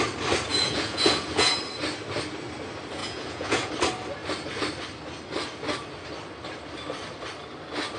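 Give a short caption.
Freight train hauled by a DE10 diesel locomotive, its wheels clattering over the rail joints in irregular knocks that fade as it moves away.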